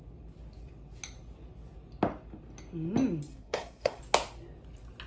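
Someone eating from a bowl with a spoon: a few sharp clicks of spoon and bowl, and a short hummed sound of approval about three seconds in. Three quick clicks follow close together around four seconds in.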